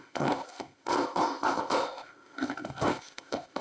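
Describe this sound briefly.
A bar of soap scraped and rubbed against a cardboard soap box, in a run of short, irregular scratchy strokes.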